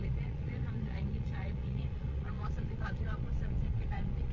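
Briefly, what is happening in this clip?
Loud, steady low rumble of road and engine noise inside a moving car.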